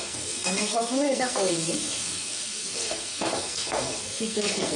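Food frying in a pan with a steady sizzle, and a few sharp clicks of a spoon stirring in it.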